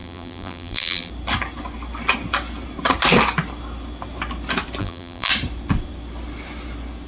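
Scattered light clicks and taps, a sharp one about half a second in and a short rustle about three seconds in, from fingers tapping and handling a smartphone. A faint low hum sits underneath.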